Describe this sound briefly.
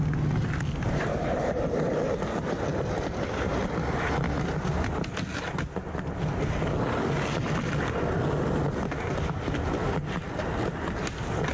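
Skateboard wheels rolling over paving, a steady rumble broken by frequent clicks and knocks.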